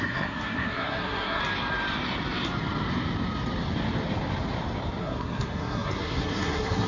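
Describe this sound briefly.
Airbus A380's four Rolls-Royce Trent 900 turbofans rumbling steadily as the airliner comes in low to land.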